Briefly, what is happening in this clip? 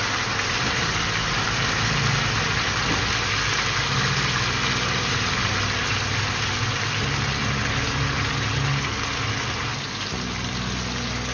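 Spiced yogurt masala sizzling and bubbling steadily in a non-stick frying pan on a gas burner, with fried moong dal fritters (mangochiyan) sitting in it. A low hum runs underneath.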